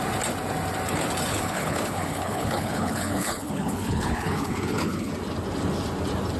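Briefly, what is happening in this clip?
Tractor engine running under load with a New Holland small square baler working behind it: a steady engine drone mixed with the baler's continuous mechanical clatter.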